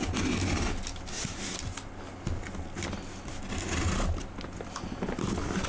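A Ka-Bar kukri machete blade slicing through packing tape and scraping along a cardboard box, with irregular scraping strokes and cardboard rustling as the flaps are pulled open near the end.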